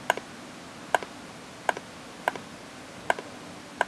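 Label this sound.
computer mouse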